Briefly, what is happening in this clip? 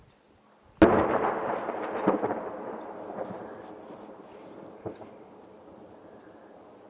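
Two heavy blasts of gunfire or explosion.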